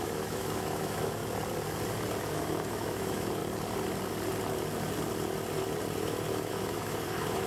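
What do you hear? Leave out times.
B-25 Mitchell's Wright R-2600 twin-row radial engines idling on the ground with a steady, loud drone, as one engine is shut down and its propeller winds down to a stop while the other keeps idling.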